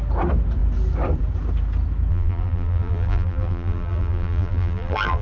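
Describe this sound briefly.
A steady low motor rumble.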